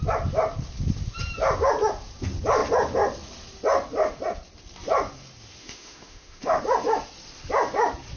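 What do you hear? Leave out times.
A dog barking repeatedly, in short runs of two or three barks with brief pauses between them.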